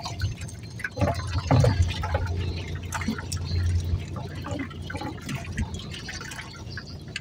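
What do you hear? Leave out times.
Water dripping and splashing irregularly from a fish trap being lifted and emptied, with scattered small knocks and rustles.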